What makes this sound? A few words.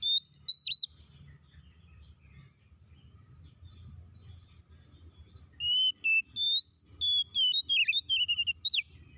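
magpie-robin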